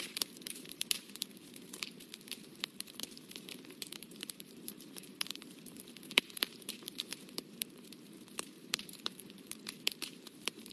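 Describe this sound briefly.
Irregular scratching and crackling of a drawing tool working on paper, close to the microphone.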